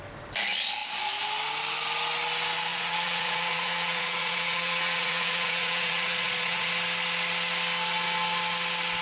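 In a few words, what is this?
grinder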